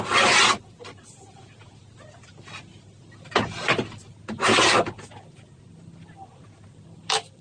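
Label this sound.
drawing on canvas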